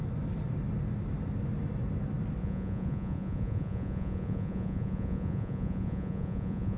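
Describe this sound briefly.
Airbus A319 cabin noise on descent: the steady drone of the jet engines and rushing airflow, deep and even, with a faint steady hum, as heard from a window seat beside the wing.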